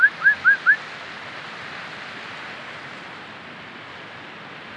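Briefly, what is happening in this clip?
Wind blowing across the microphone, with two runs of short rising whistles.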